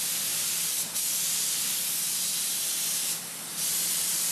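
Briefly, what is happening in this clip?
Paint being sprayed.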